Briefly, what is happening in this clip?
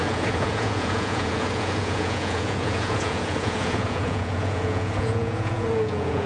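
Skid steer loader running with a hydraulically driven Sweepster hopper broom sweeping gravel off asphalt.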